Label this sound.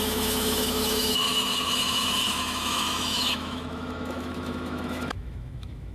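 power tools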